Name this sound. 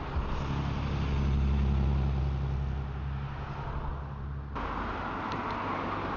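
car traffic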